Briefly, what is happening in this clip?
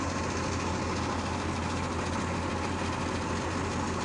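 Wheat thresher and the tractor driving it, running steadily at working speed: a loud, constant mechanical drone.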